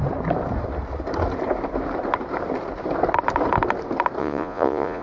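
Venzo FX3 mountain bike with a rigid fork riding down a dirt trail: low rumble of tyres and wind on the microphone, then a quick run of rattling clicks from the bike a little past halfway and one sharp knock near the end.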